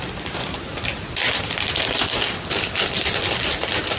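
Small clear plastic bag crinkling as it is handled and opened, a dense run of crackles starting about one and a half seconds in.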